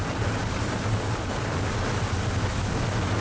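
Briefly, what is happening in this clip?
Boat's motor running steadily, with water and wind noise.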